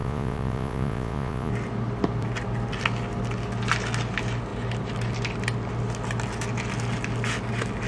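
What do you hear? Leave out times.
Kitchen handling sounds over a steady low hum: light clicks and crinkles as roasted seaweed is folded around the fillings.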